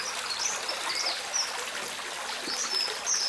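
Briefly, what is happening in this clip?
Shallow stream trickling steadily over stones, with small birds singing short chirping phrases again and again. A few brief knocks or splashes stand out.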